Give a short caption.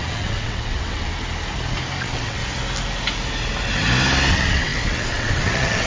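Two cars driving past.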